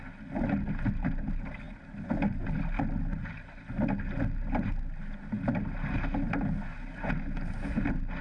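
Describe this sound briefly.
A wooden-oared surf boat being rowed at sea, heard from a camera mounted on the boat: wind on the microphone and water rushing along the hull, broken by frequent knocks and splashes of the oars.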